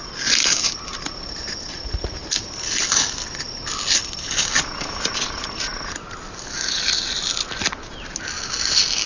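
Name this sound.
paper towel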